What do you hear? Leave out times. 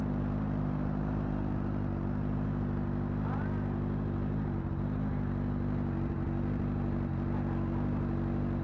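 Honda CB650's inline-four motorcycle engine running steadily through an aftermarket muffler during a sound test, at a constant pitch without revving.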